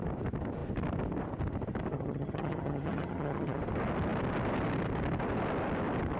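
Wind buffeting the microphone of a moving motor scooter, a dense rushing noise with the ride's road and engine noise mixed in. It grows a little brighter about three and a half seconds in.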